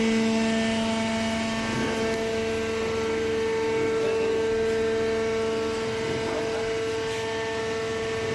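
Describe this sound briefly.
Electric motor and hydraulic pump of a shredded-paper hydraulic baling press running, a steady hum held at one pitch throughout.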